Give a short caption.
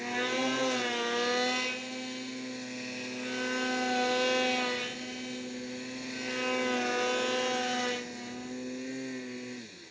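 Snowmobile engine running under load through deep powder, its pitch mostly steady with small rises and falls.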